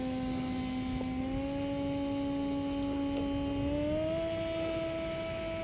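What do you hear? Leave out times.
Paramotor engine droning in the air as a steady hum.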